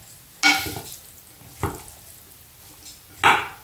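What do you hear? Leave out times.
Wooden spoon knocking against a glass mixing bowl while macaroni salad is stirred: three sharp knocks, each with a short ring, the first and last loudest.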